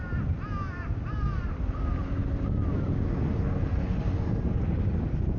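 A crow cawing about five times in quick succession, the calls growing fainter, over a steady low wind rumble on the microphone.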